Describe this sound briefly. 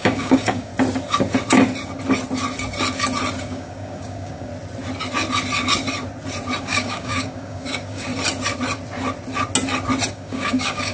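Wire whisk scraping and clicking against a metal pan in quick strokes as butter and flour are beaten together into a roux for white sauce.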